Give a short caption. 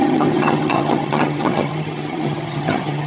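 Metal clinks and knocks as a steel gear shaft is fitted into a lathe's three-jaw chuck and the chuck key is turned, over a steady machine hum.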